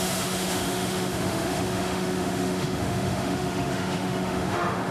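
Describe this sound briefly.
Curd gravy cooking in a kadai on a gas burner: a steady hissing sizzle over a constant low hum.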